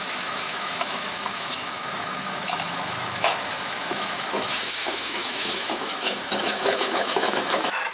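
Thick onion-tomato masala sizzling in a metal kadai while a slotted steel ladle stirs and scrapes it against the pan, so it does not catch on the bottom. The sizzle and scraping grow louder about five seconds in and stop suddenly near the end.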